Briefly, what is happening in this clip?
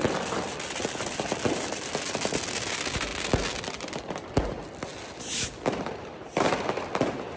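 Fireworks and firecrackers going off close by in a street: repeated sharp bangs and crackling over a hiss of burning fireworks.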